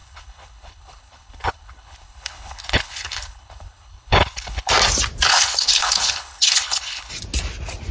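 Rabbit's claws scraping rapidly at a hardwood floor as it digs, in a loud flurry of scratches about four seconds in, with fainter scratching before and after.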